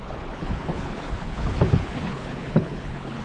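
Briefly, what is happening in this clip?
Water rushing along the hull of a small junk-rigged sailboat under sail in choppy water, mixed with wind buffeting the microphone.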